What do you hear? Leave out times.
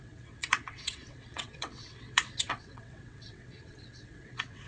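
Knife and fork clinking and scraping against a ceramic plate while cutting grilled squid.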